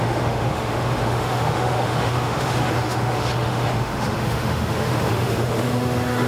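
Bass boat's outboard motor running steadily at low throttle as the boat is powered up onto its trailer, the propeller churning the water.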